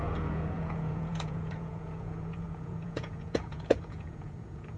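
A few sharp clicks from a phone tripod being grabbed and handled, the loudest about three and a half seconds in, over a low steady motor hum that fades away.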